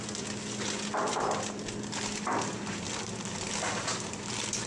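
Plastic bread bag crinkling in several short rustles as it is opened and slices of bread are taken out.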